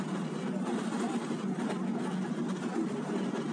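San Francisco cable car running along its track: a steady rumbling and rattling ride noise, with no single knock or bell standing out.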